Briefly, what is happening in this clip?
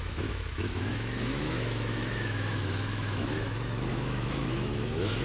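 Yamaha Ténéré 700's parallel-twin engine running at fairly steady low revs.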